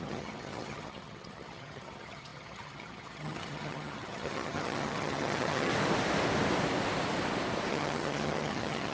Lanyu Township, Taitung County - In the dock
In the dock, Waves and tides
Zoom H2n MS +XY